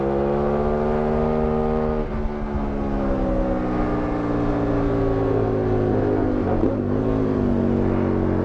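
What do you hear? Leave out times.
Aprilia Tuono 1000R's V-twin engine heard from on board, its revs climbing and falling through a run of bends.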